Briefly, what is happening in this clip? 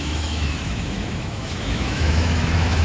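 Street traffic.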